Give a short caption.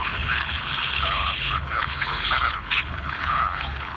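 Recorded telephone conversation played back by an exhibit, the voices thin and narrow-band like a phone line, over a steady low hum.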